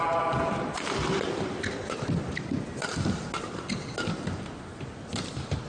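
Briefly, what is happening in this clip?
Badminton match heard in an indoor arena: sharp clicks and knocks from racket strikes on the shuttlecock and players' footwork on the court, with a voice speaking over the hall in several stretches.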